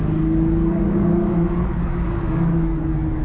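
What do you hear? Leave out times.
VR6-swapped Volkswagen Mk3 running at steady motorway cruise, heard from inside the cabin over tyre and road noise.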